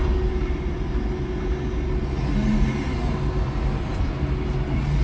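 5-ton electric forklift running, heard from inside its cab: a steady low rumble with a constant hum, and a short higher hum about two and a half seconds in.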